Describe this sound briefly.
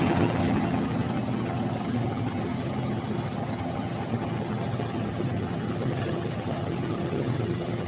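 Steady hum of room ventilation, a fan or air-conditioning unit running.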